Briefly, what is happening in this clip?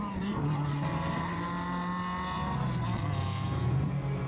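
Several racing car engines at hard throttle, pitch climbing through the revs and dropping sharply at each upshift or lift, more than one car heard at once as they come past.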